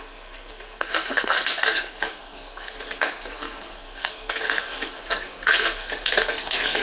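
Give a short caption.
Light metal clattering and clinking as a cat scrambles into a metal clothes-drying rack.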